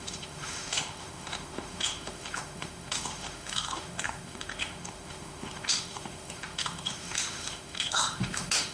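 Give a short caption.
Person chewing sushi.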